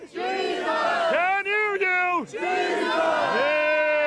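A man and a crowd shouting a call-and-response chant, with several long, drawn-out cries of "Jesus!".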